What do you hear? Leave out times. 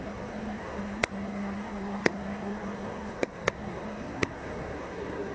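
Camera shutter-speed and ISO dial wheels being turned step by step.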